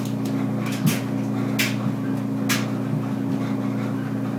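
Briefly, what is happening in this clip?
Clothes being pulled out of a dryer drum and dropped into a plastic laundry basket: irregular knocks and clicks over a steady low hum.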